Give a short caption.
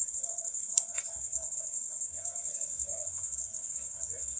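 Steady high-pitched trill of crickets, with a handful of sharp clicks and knocks from handling a plastic-and-metal selfie-stick tripod.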